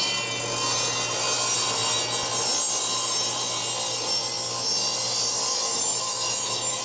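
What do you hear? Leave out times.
A loud, steady, harsh rasping noise like a saw or power tool.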